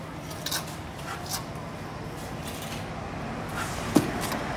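Steel shovel scraping and turning a pile of wet cement mix on the ground, a few separate scraping strokes, with one sharp knock about four seconds in, over a steady low background noise.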